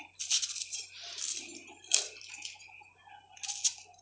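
Knife cutting green chillies held in the hand, with the pieces dropping into a pot of chopped cucumber: a few short, light clicks and taps at uneven intervals.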